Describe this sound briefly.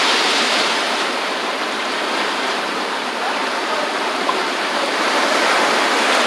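Ocean surf breaking and washing up a sandy beach.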